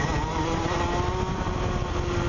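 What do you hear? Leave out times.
Rotax Max 125cc two-stroke kart engine running at racing speed.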